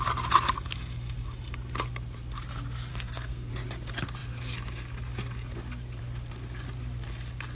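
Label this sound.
cardboard handling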